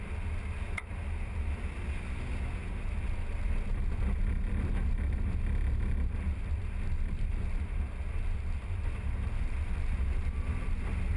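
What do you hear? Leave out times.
Wind buffeting an exterior hood-mounted microphone on a moving Jeep, a steady rumble with tyre noise on gravel and engine noise underneath.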